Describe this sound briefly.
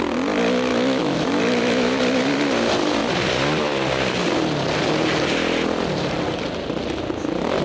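Motocross dirt bike engine heard from a camera mounted on the bike, its pitch rising and falling over and over as the rider works the throttle and gears around the track.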